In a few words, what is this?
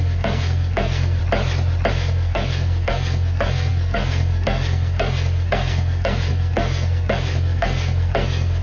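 beating blows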